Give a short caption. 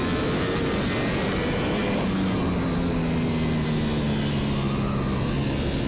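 Ducati Panigale V4 motorcycle's V4 engine heard onboard at speed, its pitch rising under throttle and falling off again several times, with heavy wind rush over the bike.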